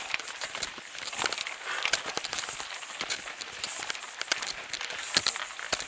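Tyres rolling over a loose, rocky dirt track: continuous crunching and rattling with many sharp clicks and knocks from stones and the jolting mount.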